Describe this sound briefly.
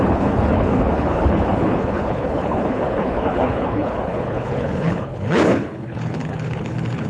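Wind rumbling on the microphone.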